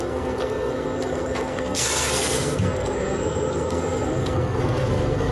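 Silicone spatula stirring and tossing creamy sauce-coated pasta in a nonstick pan, over a steady hum. A brief hiss comes about one and a half seconds in, followed by a single sharp knock.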